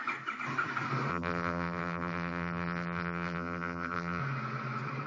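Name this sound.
motorcycle engine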